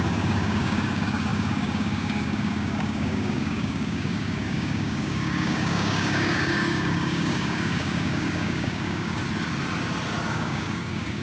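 Steady low hum of an engine running.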